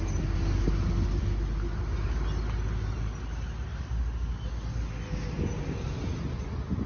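Road traffic: motor vehicle engine rumble and steady road noise, with a faint engine tone coming and going.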